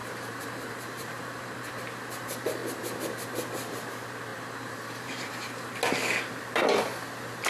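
Flour being tipped from one plastic mixing bowl into another, with a soft low hiss. Near the end come three sharp knocks as the plastic bowl is tapped and set down.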